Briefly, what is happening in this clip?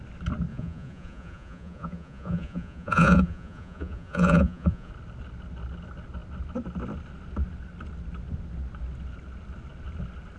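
Steady rush of wind and water around a small sailing yacht under way, with a low rumble on the microphone.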